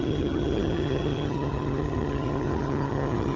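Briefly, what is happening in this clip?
Small electric motors of scale RC excavators whining as they dig, a thin steady whine that stops, starts and shifts slightly in pitch over a lower drone.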